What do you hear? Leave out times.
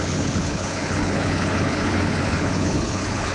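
Diesel engines of a tractor and a corn combine harvester running steadily in the field, a loud, even machinery noise with a low hum, while the combine unloads shelled corn into a trailer.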